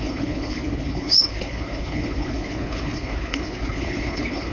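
Steady hum and water noise of a large reef aquarium's pumps and circulating water. A single short, high chirp comes about a second in.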